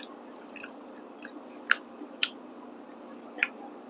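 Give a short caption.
A person chewing a boiled quail egg: faint, irregular mouth clicks and smacks.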